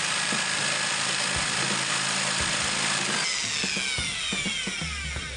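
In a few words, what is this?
power tool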